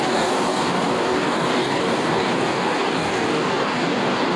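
São Paulo Metro Line 1 train running along the platform: a steady rush and rumble of wheels and motors with a faint steady hum, easing slightly near the end.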